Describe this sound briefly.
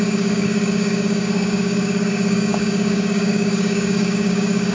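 Snowtrac snowcat engine idling steadily, an even unchanging hum.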